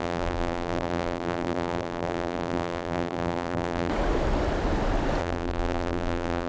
蘭陽溪, 員山鄉中華村 - Stream after Typhoon
Stream after Typhoon, Traffic Sound
Zoom H6 MS+ Rode NT4